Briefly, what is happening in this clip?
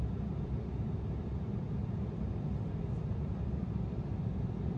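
Cabin noise inside an Embraer ERJ-175 airliner on approach: a steady, deep rumble of its wing-mounted GE CF34-8E turbofan engines and the airflow past the fuselage, unchanging throughout.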